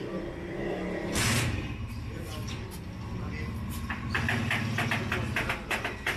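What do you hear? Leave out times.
Street noise.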